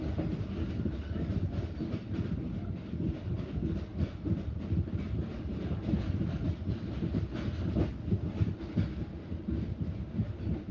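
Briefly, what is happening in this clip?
Passenger carriage of a metre-gauge train (SE7 Reunification Express) running at speed, heard from inside the carriage: a steady rumble of wheels on the rails with frequent clicks and clacks over the track.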